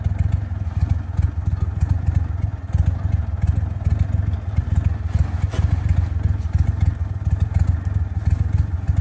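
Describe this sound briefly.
Crawfish boat's engine running steadily, with crawfish and wire traps clattering onto a metal sorting table.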